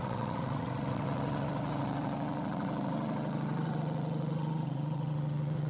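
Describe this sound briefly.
Engine of a 1952 Unit 614 crane idling steadily.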